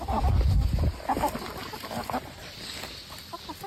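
Hens clucking in short, scattered calls while they gather around a piece of watermelon. A loud low rumble with thumps comes about half a second in.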